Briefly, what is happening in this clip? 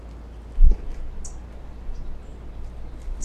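Small birds chirping.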